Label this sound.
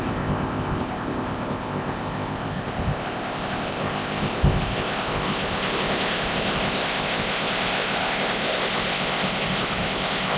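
stream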